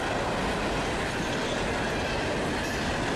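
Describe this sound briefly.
Freight train's open-top hopper cars rolling past: a loud, steady rumble and clatter of steel wheels on the rails, with a thin, wavering squeal from the wheels on and off.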